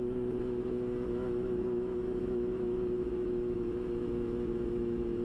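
Kawasaki Ninja H2's supercharged inline-four engine cruising at a steady low city speed, its note holding one even pitch, heard from the rider's seat with wind noise on the microphone.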